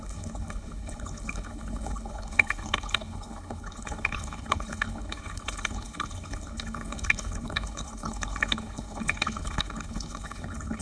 fallen branch of a tree in a spreinghead as heard through contact microphones